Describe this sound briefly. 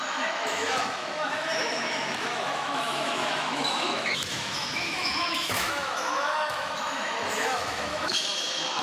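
Basketballs bouncing on a hardwood gym floor, with indistinct voices, echoing in a large gym.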